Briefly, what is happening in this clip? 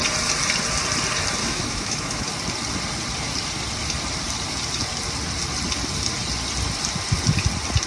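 Steady hiss and patter of water pouring off a gas grill's lid and front panel and splashing onto the patio below, with small scattered drip ticks.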